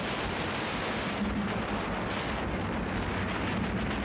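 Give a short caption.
Roller coaster train running at speed on the steel track of the Vortex, an Arrow Dynamics looping coaster: a steady loud rush of wind on the microphone over the rumble of the wheels.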